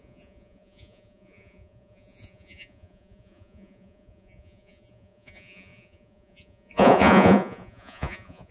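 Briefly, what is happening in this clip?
Handling noise of a plastic handheld code reader and its paper manual on a tabletop.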